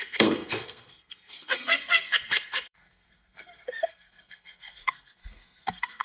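A person laughing, with the loudest laughter from about one and a half to two and a half seconds in, followed by quieter scattered small sounds.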